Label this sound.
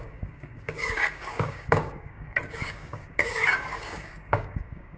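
spoon and pot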